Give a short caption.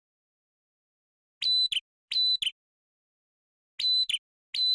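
Tailorbird (prenjak kepala merah) calling.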